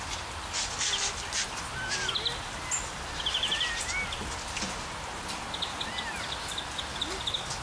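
Young puppies whimpering and squeaking in short, scattered cries that rise and fall, over a steady low background hiss, with repeated short, fast chirping trills.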